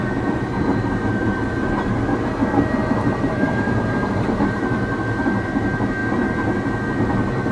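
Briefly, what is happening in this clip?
Caterpillar D6 bulldozer working, heard from the cab.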